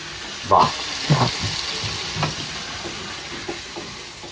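Chicken pieces frying in oil in a metal karahi, sizzling, while a wooden spatula stirs them and knocks against the pan. The loudest knock comes just under a second in, and the sizzle fades gradually.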